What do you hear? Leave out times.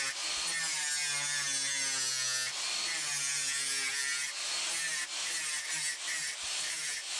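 Makita angle grinder with a grinding disc cutting along the thin sheet-metal casing of an old electric oven; the motor's pitch dips and recovers again and again as the disc bites.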